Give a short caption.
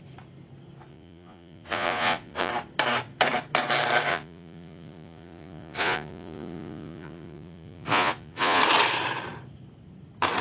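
Plastic housing of a XUI orbital sander clicking and knocking as it is handled and pried apart.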